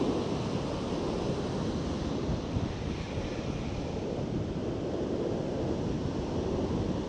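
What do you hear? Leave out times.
Ocean surf breaking and washing up a sandy beach, swelling and easing in slow waves, with wind buffeting the microphone.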